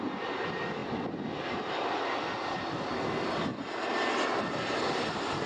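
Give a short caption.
Jet engines of an Airbus A320 airliner landing.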